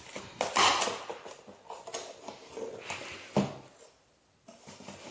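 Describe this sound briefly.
Cardboard advent calendar box handled while a perforated door is worked open: a few sharp knocks and pops.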